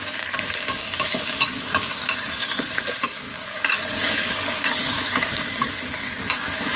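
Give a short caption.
Mutton frying and sizzling in mustard oil in a pot over a wood fire, stirred with a metal ladle that clinks and knocks against the pot at irregular moments.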